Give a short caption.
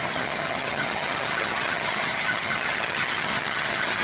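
New Holland 1530 combine harvester running steadily while cutting wheat.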